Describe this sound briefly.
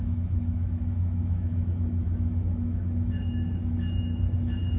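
Diesel passenger locomotive running at the platform, its engine a deep steady drone that grows slowly louder.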